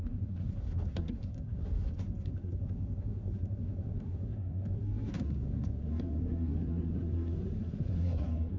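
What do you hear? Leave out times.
Pickup truck's engine and road noise heard from inside the cab as it pulls away and drives off.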